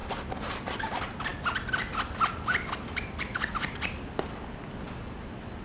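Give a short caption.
A kitten pawing and treading on a crinkly waterproof nylon couch cover.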